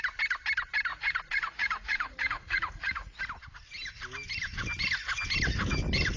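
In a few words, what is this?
bird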